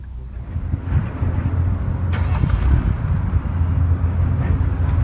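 2016 MINI Cooper Countryman's four-cylinder engine idling, heard at the exhaust as a steady low rumble that gets louder about a second in. A single sharp click comes partway through.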